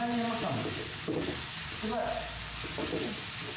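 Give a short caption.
Metal spatula scraping and knocking against a wok in irregular strokes while chili paste and petai beans fry in oil with a steady sizzle.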